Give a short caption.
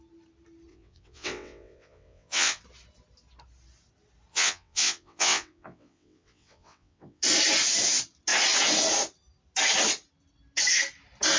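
Hissing bursts of pressurised spray.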